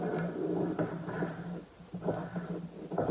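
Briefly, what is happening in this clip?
Wooden spoon scraping and scooping sticky cookie dough in a stainless steel mixing bowl, with a few soft knocks of the spoon against the bowl.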